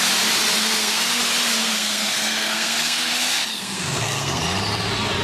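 Light Pro Ford pulling tractor's engine running flat out under load, then, about three and a half seconds in, it drops off at the end of the pull. The engine falls to a lower, uneven note and a high whine falls steadily in pitch as it winds down.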